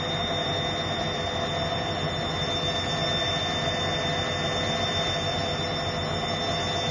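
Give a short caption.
Hoover front-loading washing machine spinning at a steady speed, with a high, steady motor whine over a rushing drum noise. The drum is full of detergent foam, so this spin is running under the machine's suds-lock for excess suds.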